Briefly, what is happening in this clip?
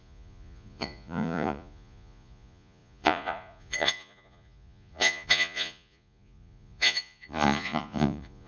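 Glassware clinking as a drinking glass is taken out and set down.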